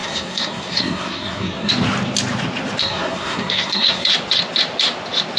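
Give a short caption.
Hand ratchet wrench clicking in short runs as a nut is backed off its stud.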